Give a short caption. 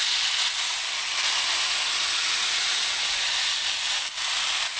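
Ragi (finger millet) appam batter sizzling in a hot non-stick appam pan on a gas burner as it is poured in and swirled around the pan.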